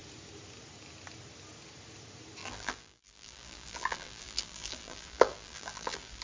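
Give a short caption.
Plastic paint cups being handled: scattered light clicks and knocks as the cups are set down and their plastic lids pressed on.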